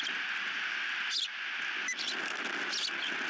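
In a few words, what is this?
osprey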